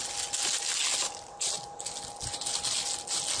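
Clear plastic bag crinkling and rustling in irregular bursts as it is handled and unwrapped from a guitar effects pedal. A faint steady high tone runs underneath.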